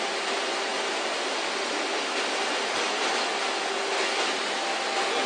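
Textile finishing machinery running: a steady rushing noise with a faint, even hum under it.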